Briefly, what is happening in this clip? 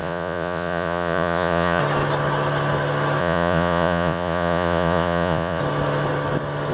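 Boat's outboard motor running at a steady cruising speed, with water rushing along the hull.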